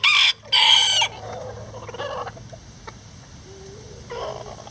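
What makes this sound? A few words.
rooster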